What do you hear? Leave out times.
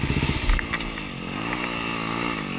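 Off-road dirt bike engine running at low to middling revs, its pitch rising and falling with the throttle, mixed with frequent clattering and knocking as the bike rides over rough snowy trail.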